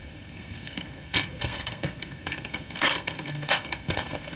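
A few sharp clicks, two louder ones about three and three and a half seconds in, with fainter ticks and soft rustling between.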